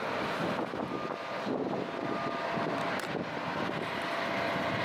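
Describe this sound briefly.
Airbus A330-900's Rolls-Royce Trent 7000 jet engines running at taxi power: a steady whine and rumble with a few held tones.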